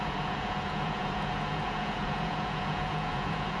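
Steady machine noise with a low hum and a faint high steady tone, from a BGA rework station heating a laptop motherboard toward solder reflow to lift the graphics chip.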